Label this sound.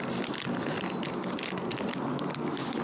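plastic packaging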